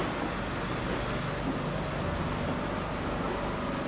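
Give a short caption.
A train running on rails, a steady rumble and rattle.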